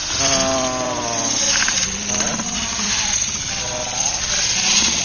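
Steady high-pitched buzzing of insects, with two drawn-out calls, about a second in and again about four seconds in.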